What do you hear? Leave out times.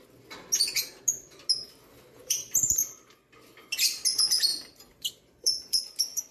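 Lovebirds chirping: many short, high, sharp calls in scattered bursts.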